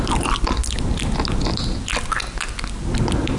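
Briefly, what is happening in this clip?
Tongue clicks and wet mouth sounds made right against a foam-covered handheld recorder microphone: a dense, continuous run of sharp clicks and smacks.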